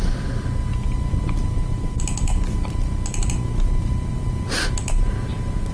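A few short runs of clicking on a computer keyboard, in three small clusters about two, three and four and a half seconds in.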